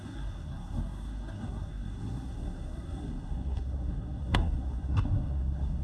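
A car driving, heard from inside the cabin: a steady low engine and road rumble that grows slightly louder, with two sharp clicks near the end.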